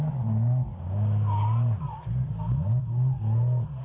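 Drift car engine revving hard in repeated bursts, its pitch swinging up and down with each stab of the throttle, with tyres skidding.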